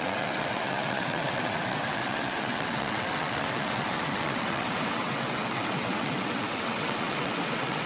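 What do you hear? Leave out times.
AV-8B Harrier II's Rolls-Royce Pegasus jet engine running at hovering power: a loud, steady jet noise with a layered turbine whine.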